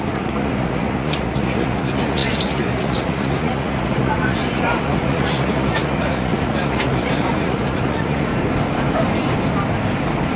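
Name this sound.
vehicle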